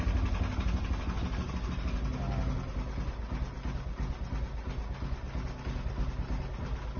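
Honda Class 1 EFI four-stroke single-cylinder motorcycle engine comes in suddenly and then idles steadily. The earlier ticking, where the magneto flywheel rubbed against the stator coil's wiring post, is no longer there.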